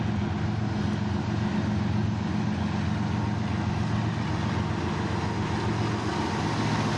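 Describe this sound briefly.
Three CN diesel freight locomotives approaching and passing close by: a loud, steady low engine drone with the rumble of wheels on rail.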